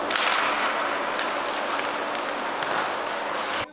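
On-ice sound of an ice hockey game: a steady hiss of skate blades on the ice with sharp knocks of sticks and puck, over a constant low hum. It cuts off abruptly just before the end.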